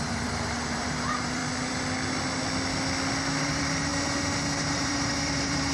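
Electric SAB Goblin 500 RC helicopter spooling up on the ground: a steady motor-and-rotor hum whose pitch rises slowly and evenly, over a faint high whine.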